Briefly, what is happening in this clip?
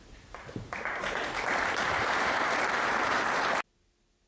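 Snooker audience applauding a pot.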